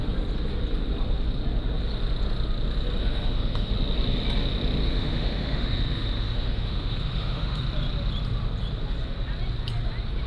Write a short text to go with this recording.
Fishmonger, Scrape off scales, The sound of birds, Traffic sound, Vendors